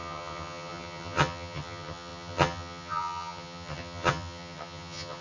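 Sharp computer button clicks, three loud ones a little over a second apart with a few fainter ones between, as a HEX file is opened in a programming program. Midway a short falling two-note chime sounds: the Windows notification played as a 'HEX file loaded successfully' message box pops up.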